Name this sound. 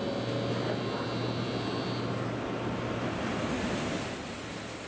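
platform buzzer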